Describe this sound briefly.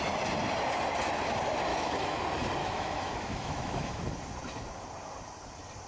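A train running past on a curve of the San'in Line, its wheels clattering over the rails.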